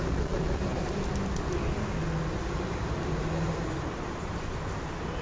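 Steady background rumble with hiss, and a few faint ticks about one to one and a half seconds in.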